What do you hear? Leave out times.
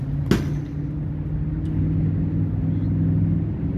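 A sling-thrown tennis ball strikes the target.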